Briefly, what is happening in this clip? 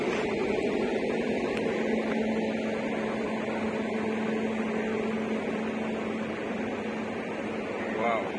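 An express train's sleeper coaches running through a station at speed without stopping, a steady rolling rumble with wheels clicking over the rail joints.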